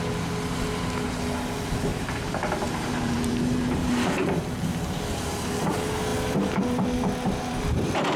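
Volvo EC380E L crawler excavator's diesel engine running steadily. Several sharp knocks come from the working machine a little past the middle. Near the end there is a short rush of sand pouring out of its screening bucket.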